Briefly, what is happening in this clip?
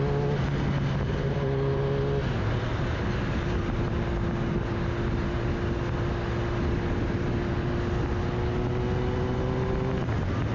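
Kawasaki Ninja ZX-10R's inline-four engine accelerating through the gears, its pitch climbing and dropping back at each of several upshifts.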